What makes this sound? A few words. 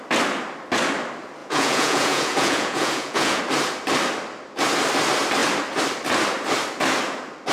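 firecracker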